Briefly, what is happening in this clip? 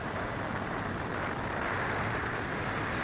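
An FPV model aircraft's motor and propeller running in flight: a loud, steady rushing noise with a faint whine that slowly rises and falls in pitch.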